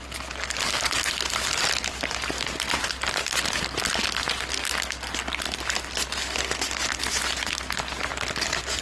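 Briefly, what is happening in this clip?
Paper bag being crinkled and crumpled by hand.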